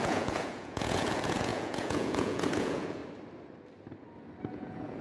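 Fireworks going off: a dense run of overlapping bangs and crackles for about three and a half seconds that then fades away, with a few scattered pops near the end.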